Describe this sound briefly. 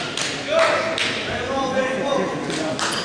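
Voices of coaches and spectators echoing in a school gym, with two short, shrill referee's whistle blasts.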